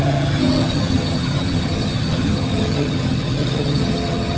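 Diesel engine of an ACE hydra crane running steadily, its note changing about half a second in, with a whine that falls slowly and then rises again.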